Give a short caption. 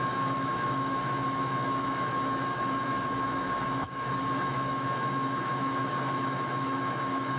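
Metal lathe running under power feed while a two-wheel knurling tool rolls a knurl into the turning shaft: a steady machine hum with a constant whine and a low throb that pulses evenly.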